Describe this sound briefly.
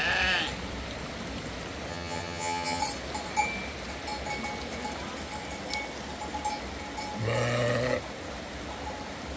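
Livestock bleating a few times over steady background noise.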